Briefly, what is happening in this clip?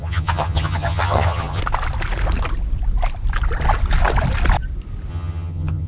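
Water splashing as a hooked trout thrashes at the surface while it is landed, over a low wind rumble.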